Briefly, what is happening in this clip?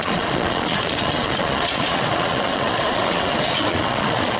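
Hailstorm: hailstones and rain pelting down, extremely loud, with many sharp individual hits.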